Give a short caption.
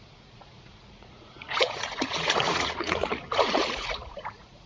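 A hooked catfish thrashing and splashing at the surface beside a kayak as it is pulled in on a hand line.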